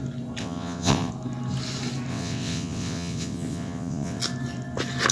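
Mouth sounds of eating steak-topped tortilla-chip nachos: biting and chewing with a few sharp crackles, the loudest about half a second in and a cluster near the end. A steady low hum runs underneath.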